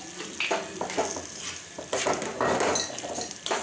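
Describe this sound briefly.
A spoon stirring sauce-coated macaroni in a metal pan on a lit gas stove. Irregular scrapes and clinks of the spoon against the pan run over a low sizzle.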